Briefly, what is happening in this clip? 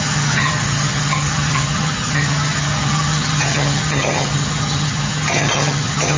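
Chopped onions sizzling in oil in a stainless-steel pot, stirred with a slotted spoon.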